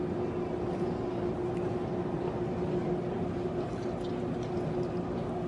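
A steady machine hum: a constant low tone over an even rushing noise, unchanging throughout.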